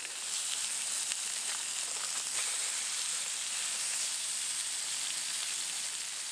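Skin-on salmon fillets frying in oil in a pan on a canister camp stove: a steady sizzling hiss with a few small pops, easing slightly near the end.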